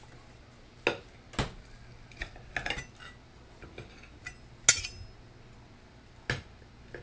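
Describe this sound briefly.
Steak knife and fork clinking and scraping against a ceramic dinner plate as a T-bone steak is cut, with sharp clinks at irregular intervals.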